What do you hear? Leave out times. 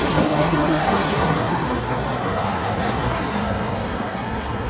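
Steady street and engine noise.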